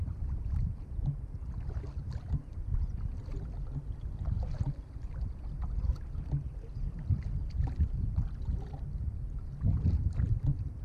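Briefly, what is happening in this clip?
Kayak paddle strokes splashing and dripping, with water washing along the hull of a Lettmann Streamliner sea kayak, over a steady low rumble of wind on the microphone.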